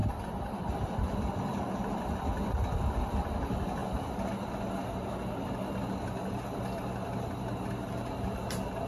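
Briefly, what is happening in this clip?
Leslie Locke Play It Again Sam ceiling fan running at speed: a steady motor hum with the whoosh of the spinning blades.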